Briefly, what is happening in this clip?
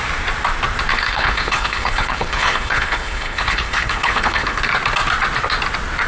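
Computer keyboard typing: irregular runs of quick keystrokes with brief pauses between words.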